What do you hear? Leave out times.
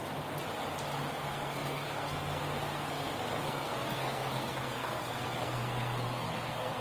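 Heavy rain pouring steadily onto the ground and nearby surfaces, a dense even hiss with no thunder.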